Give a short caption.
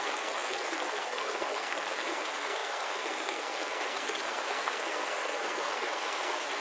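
Shallow stream water running steadily, a constant even rush with no breaks.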